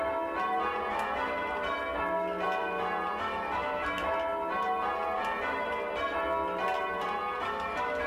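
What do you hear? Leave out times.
A ring of six church bells (16 cwt, tenor in E) being change-rung, heard from the ringing chamber below: a steady, unbroken run of bell strokes in turn. The tenor bell is badly oddstruck, so its strokes fall unevenly in the rhythm.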